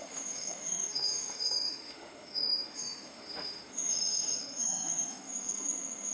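JR 205-series electric train pulling slowly into the platform, its wheels squealing in several shifting high-pitched tones. There is a sharp click about halfway through and a low hum underneath in the second half.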